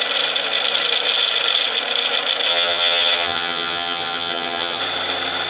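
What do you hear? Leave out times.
Milling machine running an annular cutter into steel bar stock.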